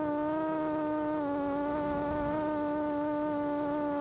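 FPV quadcopter's brushless motors and propellers buzzing at a fairly steady pitch, wavering slightly as the throttle shifts.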